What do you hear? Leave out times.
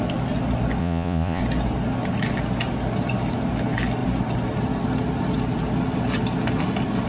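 Squid rings deep-frying in a saucepan of hot oil: a steady bubbling sizzle over a low steady hum, with a few faint clicks.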